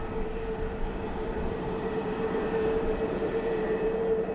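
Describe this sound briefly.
Airbus A321neo's CFM LEAP-1A32 turbofan engines at taxi power.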